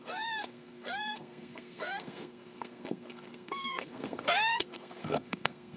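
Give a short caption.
Three-week-old kittens mewing.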